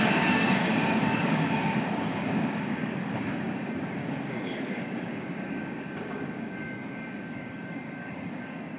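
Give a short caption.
Freight cars of a BNSF train rolling past, their wheels clattering on the rails.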